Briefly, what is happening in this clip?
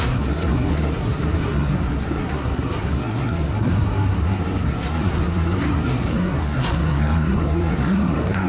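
Cabin ride noise inside a moving electric city bus: a steady low road rumble with a faint hum that comes and goes.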